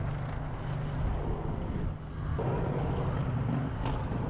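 Steady, loud rush of wind and road noise from riding an electric dirt bike through city traffic.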